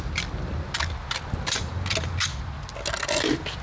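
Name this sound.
fry cutter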